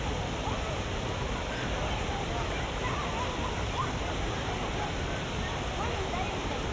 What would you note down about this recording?
Well known river Venta waterfall in Kuldiga. The place overcrowded with people.